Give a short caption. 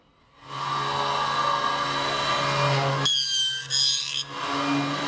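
Automatic aluminum channel letter bending machine working in cycles, its motors humming as it feeds and bends the aluminum strip.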